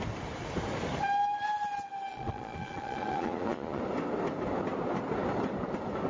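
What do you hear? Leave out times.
Ol49 steam locomotive with five carriages running through a station at speed.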